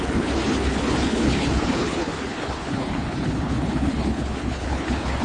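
Wind buffeting the microphone with a steady low rumble, over the wash of surf breaking on shoreline rocks.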